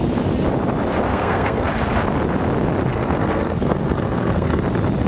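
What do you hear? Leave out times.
Steady rush of wind noise on the microphone of an FPV multirotor in fast, low flight, with no clear motor tone standing out.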